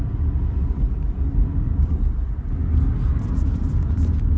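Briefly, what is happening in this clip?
Steady low rumble of a car driving along a road, engine and tyre noise heard from inside the car.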